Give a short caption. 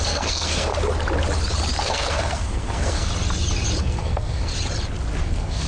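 Fly line being cast and stripped by hand, making scattered short swishes and rustles over a steady low rumble on a chest-mounted camera.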